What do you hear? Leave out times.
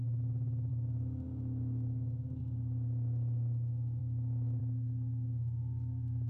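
Large brass singing bowl with steel bowls, a wooden stick worked around the rim, giving a loud, steady low drone with fainter higher overtones.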